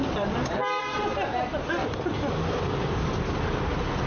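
A car horn toots briefly about a second in, amid shouting voices and the noise of a car moving off.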